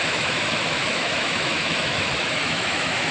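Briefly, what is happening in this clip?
Ten-metre waterfall: water falling and rushing steadily, an even noise that does not change.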